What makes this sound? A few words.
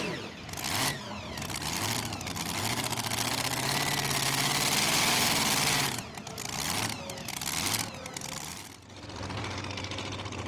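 truck engine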